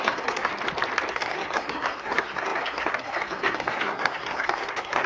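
Audience clapping steadily in a room full of seated listeners.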